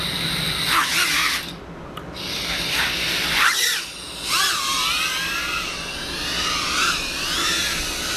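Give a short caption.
Small 2-inch-prop FPV whoop drone's 1103 brushless motors whining in flight, the pitch swooping up and down and dropping out briefly several times.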